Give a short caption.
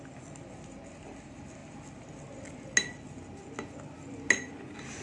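A metal spoon stirring a thick melted beeswax and oil mixture in a textured glass bowl, clinking sharply against the glass now and then.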